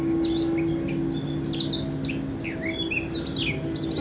Soundscapes > Urban
BELLLrg Sunday Bells June GILLE GRAZ ReynoldsType4 Binaural 48-24
city, binaural, spatial, Ambisonics, bell, church